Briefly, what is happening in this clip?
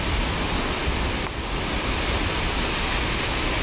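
Tall free-falling waterfall: water plunging from a cliff edge into its pool, a steady rushing noise that keeps an even level throughout.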